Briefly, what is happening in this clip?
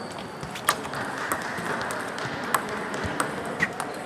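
Table tennis rally: the ball clicking sharply and irregularly off the bats and the table, with more clicks from other tables in play in a large, echoing hall.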